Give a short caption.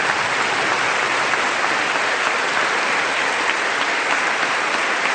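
Standing ovation: a large crowd of lawmakers clapping steadily and densely.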